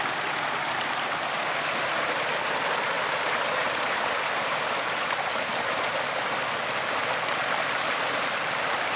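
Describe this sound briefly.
A dense shoal of young hybrid magur catfish thrashing and splashing at the pond's surface as they feed, a steady, unbroken patter of churning water.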